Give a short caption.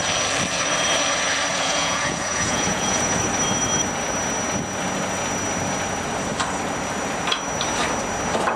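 Heavy truck running at low speed as it maneuvers a container trailer.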